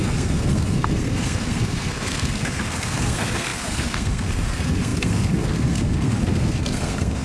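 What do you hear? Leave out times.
Wind buffeting the microphone, a steady heavy noise, with faint short scratches scattered through it.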